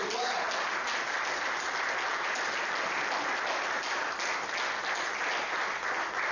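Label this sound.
applause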